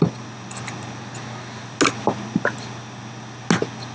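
Computer mouse clicking: a sharp click just after the start, a short run of clicks about two seconds in, and another sharp click near the end, over a faint steady hum.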